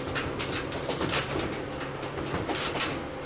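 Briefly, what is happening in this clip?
Ohmi Railway 800-series electric train running, heard from inside motor car MoHa 1809: a steady rumble of running noise, with the wheels clacking over rail joints now and then, often in pairs.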